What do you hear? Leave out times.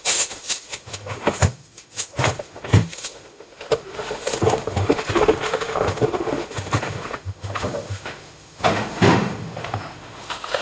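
Plastic parts of an LED ceiling light being handled and fitted back together: irregular clicks, taps and rustling, with a few sharper clicks.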